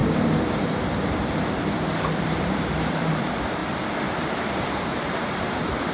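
Four Yamaha 425-hp XTO V8 outboards running in reverse, a steady low engine drone under wind and water noise. The drone drops away a little past halfway, leaving only the wind and water noise.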